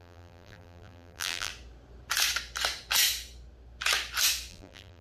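Glock pistol with a Grey Ghost Precision slide being seated on the frame and cycled by hand: a series of sharp metallic clacks, mostly in close pairs, starting about one and a half seconds in. This is the function check after reassembling the slide.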